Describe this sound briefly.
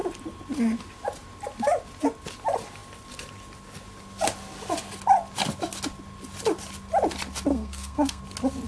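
Young Labradoodle puppies, about 18 days old, giving many short whimpers and squeaks in quick succession, with a faint steady hum underneath.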